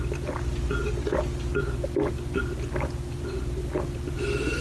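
Rapid gulping and swallowing of water from a glass being drained in one go, a soft wet gulp about every half second.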